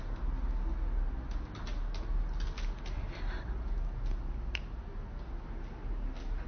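A kitten's claws catching and scraping on a wall as it climbs: a scatter of light, irregular clicks and ticks over a low steady hum.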